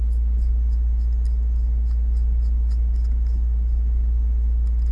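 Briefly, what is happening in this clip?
A steady low hum throughout, with faint, scattered small metallic ticks as a precision screwdriver turns a T8 Torx screw in a pocketknife's handle scales, snugging it rather than tightening it down.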